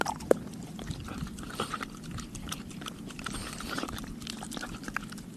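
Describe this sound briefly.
Dog chewing and biting a raw meal of chicken, steak, sardine and egg from a glass bowl, with many sharp clicks and crunches scattered throughout.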